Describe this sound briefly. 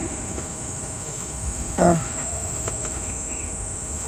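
Steady high-pitched insect chorus.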